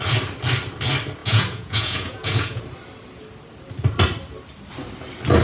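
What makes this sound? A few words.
screwdriver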